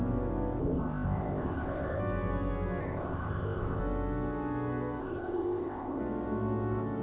Organ concert Marienkirche - 6/7 Organ concert Marienkirche
06 Felix Bartholdy Mendelssohn_ Andante Tranquillo A-Dur & Andante D-Dur